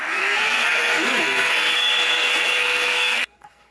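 Revlon One-Step hair dryer brush switched on and running: a steady rush of blown air with a motor whine that rises in pitch as it spins up, then cuts off suddenly near the end.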